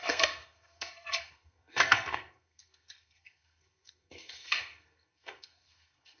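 A steel plate knocking and clinking against a frying pan as the pancake is turned out onto it: a series of separate metallic knocks, the loudest about two seconds in, then a few lighter clinks.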